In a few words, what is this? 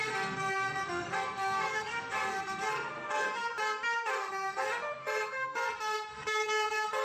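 bus horn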